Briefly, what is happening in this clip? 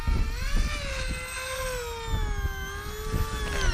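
Electric motor and propeller of an XK A1200 RC glider whining as it flies past, the pitch swelling and easing gently.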